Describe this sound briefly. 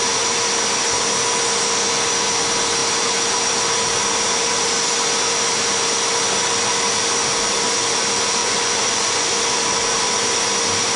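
Steady hiss of a cold-air blower aimed at the cutter, with a steady whine from a milling spindle running at 6000 rpm. An indexable carbide-insert engraving tool is cutting lettering into acrylic.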